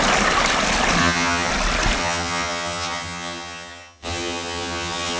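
Small stream running, a steady rush of water that fades down and breaks off about three and a half seconds in, then comes back more faintly.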